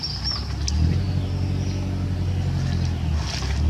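Low, steady hum of a motor vehicle's engine running, coming in about a second in and easing off briefly near the end.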